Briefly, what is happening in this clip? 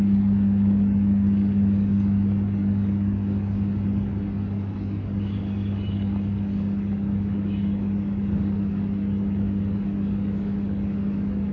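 Motorised lift screens of a paperless conference table folding down into the tabletop: a steady low electric motor hum.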